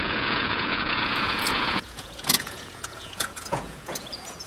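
Ford van engine running with a steady rushing noise that cuts off abruptly about one and a half seconds in. After it, quieter sounds inside the van's cab with a few sharp clicks and knocks.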